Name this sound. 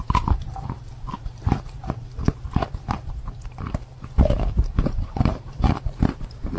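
chalk chewing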